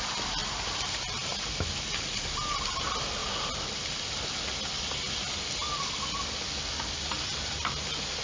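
Meat sizzling steadily on a domed tabletop grill pan, with a couple of light clicks about one and a half seconds in and near the end. Two faint short whistled notes sound in the background.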